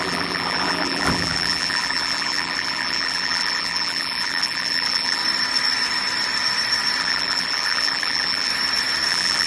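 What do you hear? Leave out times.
Diesel injection pump test bench driving a common-rail high-pressure pump under test.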